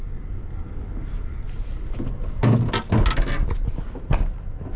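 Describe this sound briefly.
Knocks and clicks of fishing gear being handled in a small aluminum jon boat, over a constant low rumble.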